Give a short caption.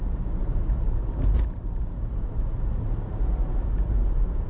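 Car driving in city traffic: a steady low rumble of road and engine noise, with a few faint clicks.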